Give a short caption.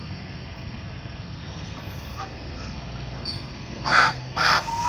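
White domestic geese honking.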